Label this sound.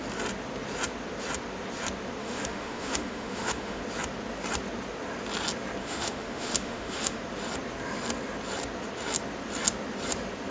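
hand filing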